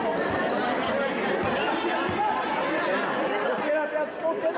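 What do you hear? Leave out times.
Crowd of spectators chattering at a basketball game, many voices overlapping, with a basketball bouncing on the court a few times as a player dribbles.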